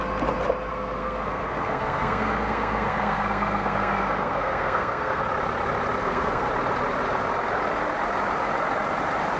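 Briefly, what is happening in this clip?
Heavy truck diesel engines and hydraulic machinery running steadily, with a low rumble and a steady hum. The sound shifts abruptly a few times.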